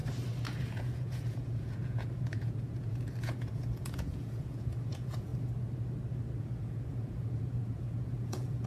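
Paper pages of a sticker book being flipped and handled, giving scattered short rustles and taps, most of them in the first half and one more near the end. A steady low hum runs underneath.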